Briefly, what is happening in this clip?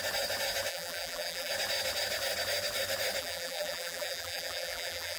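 Modified Jensen 20G model steam engine running steadily under steam, its moving parts giving a fast, even ticking and rattle that holds the same speed throughout.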